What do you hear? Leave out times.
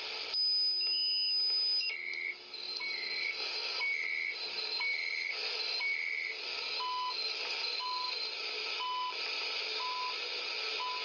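Shortwave reception of the CHU Canada time signal on 14.670 MHz through the HP 8920A's receiver audio, with constant static hiss.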